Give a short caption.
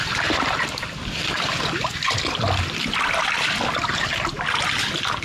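Feet wading through shallow water and mud, sloshing and splashing in irregular steps.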